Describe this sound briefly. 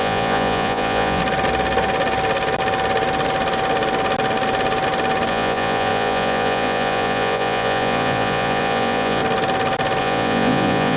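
Film projector running steadily: continuous mechanical clatter under a constant tone, unchanged throughout.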